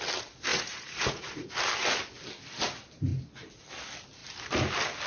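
Cloth rustling and swishing in irregular strokes as sari fabric is swept up off a cloth-covered table and a folded sari is set down in its place.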